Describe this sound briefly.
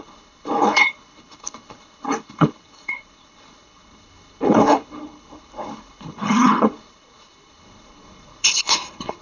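Dishes being handled at a table: short rustles of plastic cling film over a takeout bowl and a plate being moved and set down.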